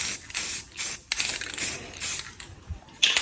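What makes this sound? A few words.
spray can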